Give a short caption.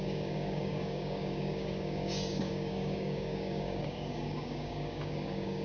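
Transperth A-series electric multiple unit running, heard from inside the passenger car: a steady electric hum from the traction motors over the rumble of wheels on rail.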